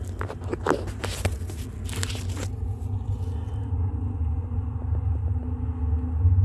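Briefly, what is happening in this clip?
A steady low hum runs throughout.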